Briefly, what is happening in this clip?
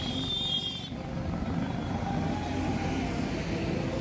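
Motorcycle and road-traffic engines running steadily, a dense low rumble.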